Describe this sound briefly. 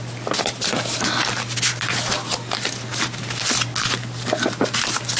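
A dog chewing and tearing at a bus pass: irregular crunching and crackling clicks throughout.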